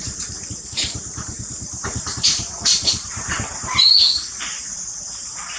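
Steady high-pitched insect drone with a few soft rustles, and a brief high chirp about three and a half seconds in, the loudest sound.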